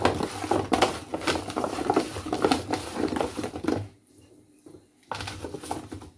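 Gloved hand rummaging through marinated carrot pieces in a plastic tub: a dense patter of small clicks, taps and scrapes for about four seconds, then a shorter burst near the end.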